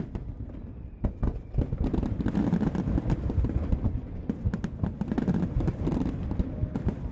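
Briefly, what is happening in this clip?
Aerial firework shells bursting in quick succession.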